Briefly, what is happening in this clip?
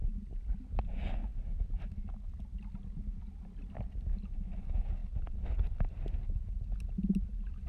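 Muffled underwater sound picked up by a camera in a waterproof housing: a steady low rumble of water moving past the camera.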